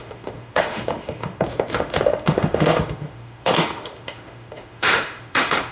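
Knife cutting through cooked lobster knuckle shells on a wooden butcher-block board: about six sharp, irregular knocks of the blade against the board, with shell handling between them. The loudest knock comes about four and a half seconds in.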